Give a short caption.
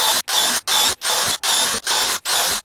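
Cordless compact drill boring a 1-inch auger bit through pine, run in its low-speed, high-torque setting. The motor whines steadily.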